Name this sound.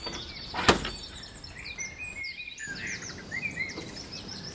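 birds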